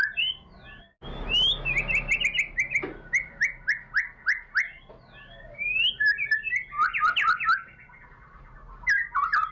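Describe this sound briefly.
White-rumped shama (murai batu) singing in bouts of fast, varied whistled phrases, with runs of quickly repeated notes, broken by short pauses.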